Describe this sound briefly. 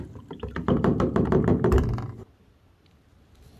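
Plastic bag crinkling and rubbing as gloved hands scrub the black sludge left by electrolysis rust removal off an old revolver inside the bag, in repeated bouts of scraping.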